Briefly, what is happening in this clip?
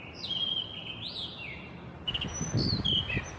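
Male blue rock thrush singing.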